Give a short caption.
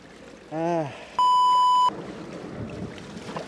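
A short swooping tone that rises and falls.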